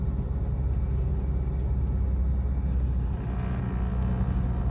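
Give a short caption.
A moving regional passenger train heard from inside the carriage: a loud, steady low drone with rail running noise.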